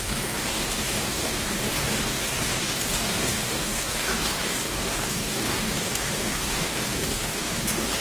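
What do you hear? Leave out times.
Steady rain.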